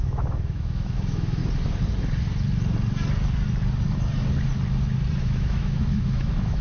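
Motorcycle engine running at low speed, heard from on the bike as a steady low drone.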